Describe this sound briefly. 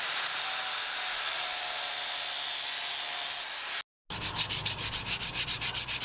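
Angle grinder with a sanding disc grinding and polishing a steel sickle blade: a steady hiss over a faint motor whine.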